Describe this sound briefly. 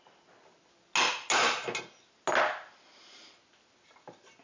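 Hammer driving a punch to knock the seal out of a Husqvarna chainsaw crankcase half: several sharp metal strikes, each with a short ring.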